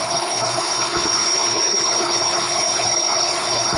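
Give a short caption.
Electric air pump running steadily at the valve of an inflatable pool, with a constant high whine.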